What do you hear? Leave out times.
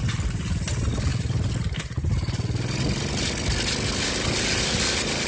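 Small motorcycle engine running steadily while riding a rough dirt track.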